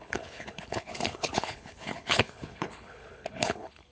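Rigid plastic trading-card top loader and cardboard backing being handled and shifted by hand: irregular light plastic clicks and scrapes with soft rustling.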